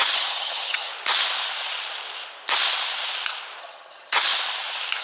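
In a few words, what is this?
rifle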